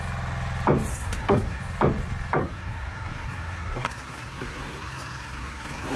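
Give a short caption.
Knife chopping on a wooden cutting board.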